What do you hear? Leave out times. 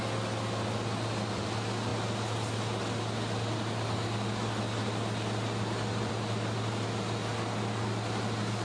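Timber-frame shop noise: a steady machinery drone with a constant low hum, over scraping and rubbing of heavy timbers being worked.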